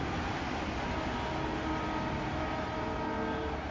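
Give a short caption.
Bangladesh Railway locomotive horn of an approaching train, sounding from a distance.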